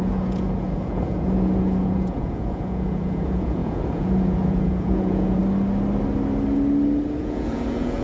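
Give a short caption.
Porsche Boxster S engine with a modified exhaust running hard on a race track. Its pitch climbs in repeated pulls, each broken off by a gear change, with stretches of steady running between, over a constant low rumble.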